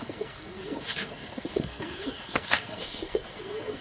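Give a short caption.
Birds calling.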